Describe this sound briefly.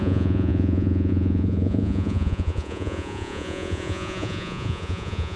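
Enduro dirt-bike engine revving up and down over and over.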